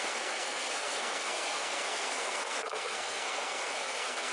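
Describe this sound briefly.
Shallow stream running over rock ledges, a steady rush of water.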